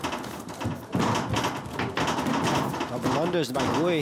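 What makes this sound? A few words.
voices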